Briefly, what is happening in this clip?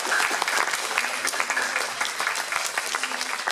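Audience applauding.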